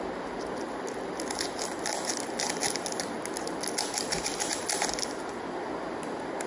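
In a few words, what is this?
plastic packaging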